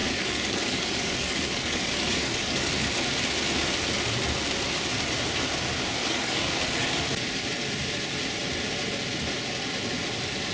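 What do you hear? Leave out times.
Heavy rain falling on a car's roof and windows, heard from inside the cabin as a steady, even hiss.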